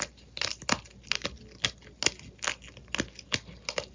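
Homemade 'simple dimple' fidget made from an empty plastic blister pack, its bubbles pressed in and out with the fingers: a quick, irregular run of sharp plastic clicks and crinkles, several a second.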